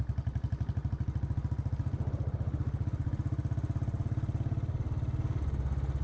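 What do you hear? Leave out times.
Royal Enfield Bullet's single-cylinder engine running steadily under way, with a fast, even low exhaust beat.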